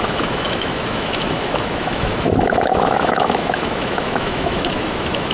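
Underwater recording: low muffled rumbling with a louder burst of knocking and clicks about two and a half seconds in, from a speared fish thrashing against the spear line and the diver's gloved hand right at the camera.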